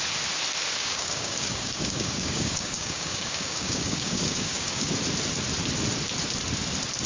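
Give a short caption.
Thunderstorm: a loud roll of thunder.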